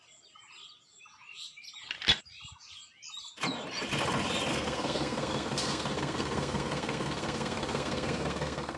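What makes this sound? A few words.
tractor engine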